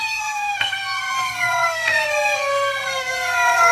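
A sustained whistling tone of several pitches sliding slowly and evenly downward, with faint ticks about every half second, cutting off sharply just after the end.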